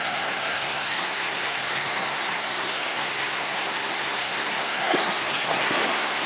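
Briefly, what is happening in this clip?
River water rushing steadily, a continuous hiss of flowing water.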